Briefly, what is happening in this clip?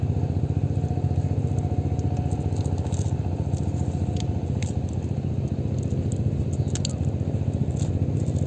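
A small engine running steadily in the background. Scattered light clicks and rustles come from a nylon cast net being handled on the grass.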